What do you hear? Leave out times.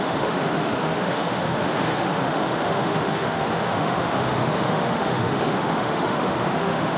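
Whiteboard duster scrubbing back and forth across the board, a steady rubbing noise as the marker writing is wiped off.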